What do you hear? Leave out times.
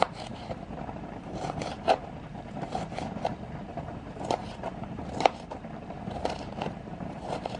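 Kitchen knife chopping vegetables, cucumber among them, on a plastic cutting board.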